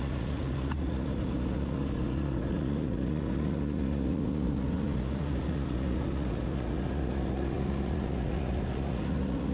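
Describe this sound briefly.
BMW R1250GS boxer-twin engine through an SC-Project SC1-R GT aftermarket exhaust, pulling along at road speed.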